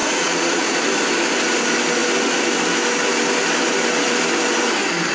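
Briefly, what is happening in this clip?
Electric mixer grinder with a stainless-steel jar grinding chutney.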